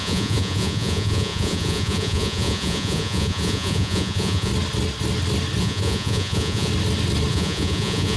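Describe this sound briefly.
Buick Regal GS engine idling steadily through a side-exit exhaust with a round Magnaflow muffler, a low, even pulsing note.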